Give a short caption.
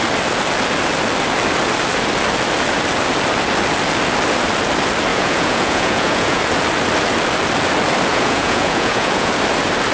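Steady, even noise of a de Havilland Canada DHC-6 Twin Otter in flight, heard from inside the cabin: its PT6A turboprop engine and propeller running at a constant cruise setting, mixed with the rush of airflow.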